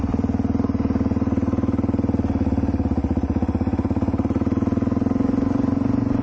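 Suzuki DR-Z400E dirt bike's single-cylinder four-stroke engine running at a steady, even engine speed while being ridden, heard close up from the rider's helmet.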